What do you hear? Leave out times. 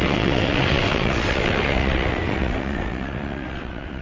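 Garbage truck's engine running loud as it passes close by.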